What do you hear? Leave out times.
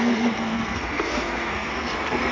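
Splashing and sloshing of people moving in a shallow river over a steady rush of running water.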